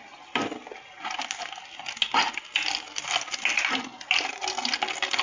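Breadcrumbed chicken pieces deep-frying in hot oil in a wok: a sizzle with many irregular pops and crackles, and clicks and scrapes of a metal slotted skimmer pressing the chicken against the pan, with a sharp knock about half a second in.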